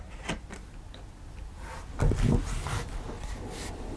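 Tarot cards being handled and laid down on a cloth-covered table: a few light taps, then a louder rustle and scraping of a card slid across the cloth about two seconds in.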